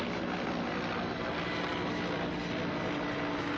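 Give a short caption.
Marine diesel engines throbbing with a low, steady beat.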